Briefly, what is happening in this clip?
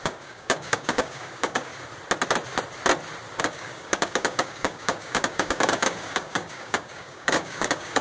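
Kerala temple-festival fireworks (vedikettu): firecrackers going off in a dense, rapid stream of sharp bangs.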